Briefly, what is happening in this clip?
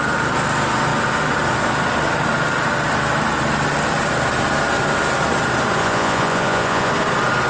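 Heavy truck engine running steadily as a GMC tow truck drives through flood water.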